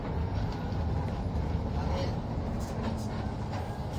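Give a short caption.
Intercity bus engine and road noise heard from inside the cab while the bus drives along.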